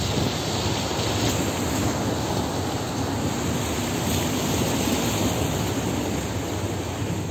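Open-top safari jeep driving through a shallow flooded stretch of dirt track: a steady rush of engine, water splashing under the wheels and wind on the microphone, easing slightly near the end.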